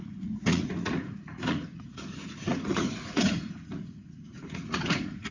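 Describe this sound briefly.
Paper shopping bag rustling as things are packed into it and handled, in irregular short bursts of noise.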